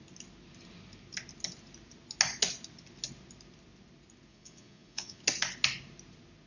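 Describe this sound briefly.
Typing on a computer keyboard: bursts of key clicks with short pauses between words and a few louder strikes.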